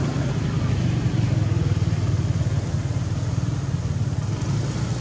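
An engine running steadily nearby, a continuous low rumble with no change in pitch.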